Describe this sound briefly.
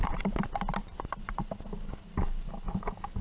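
Scuffing footsteps on loose rocky ground, with knocking and rattling of the rifle that carries the camera.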